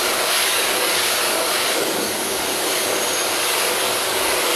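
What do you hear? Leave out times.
High-velocity pet grooming dryer (blaster) running steadily, blowing air through its flat nozzle onto a wet dog's coat: a loud, even rush of air with a motor hum beneath it.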